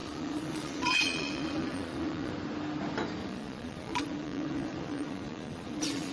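Steel tube clinking against the steel fixture of a circumferential welding machine as it is loaded by hand: four sharp metallic clinks, the loudest and most ringing about half a second in. Under them runs a low hum from the machine that comes and goes.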